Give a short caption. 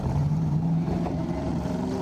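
Demolition derby truck's engine heard from inside its stripped cab, revving up and easing off again and again, loud throughout.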